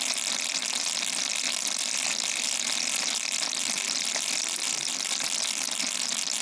Sound effects > Animals
crayfish into cooler 1
Freshly caught Crayfish in a cooler, and their crackling words. Des écrevisses fraîchement pêchées dans une glacière, et leur langage de cliquetis et crépitements.
glaciere, crayfish, fishing, gambero, water, cooler, clicking, crackling, field-recording, crackle, crepitement, ecrevisse